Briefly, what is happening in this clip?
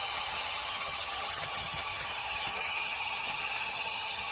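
Handheld mini camping blower running steadily, a hissing rush of air as it inflates a backpacking air mat through the mat's valve.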